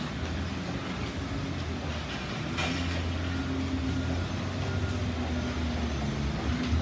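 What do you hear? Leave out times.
Packing-shed machinery running.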